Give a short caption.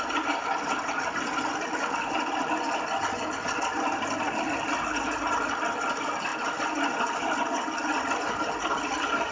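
Small metal lathe running steadily while its cutting tool turns down the salt-corroded wall of a PENN 950 SSm reel spool.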